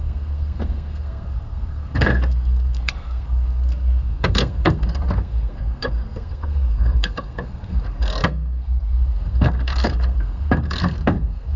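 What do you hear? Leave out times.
Irregular metal clicks and clinks of a socket wrench working rusted screws and washers loose, over a steady low rumble of wind on the microphone.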